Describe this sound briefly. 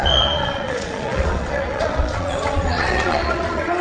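Volleyball play in a gymnasium: repeated sharp hits of the ball and the ball bouncing on the hardwood court, echoing in the large hall.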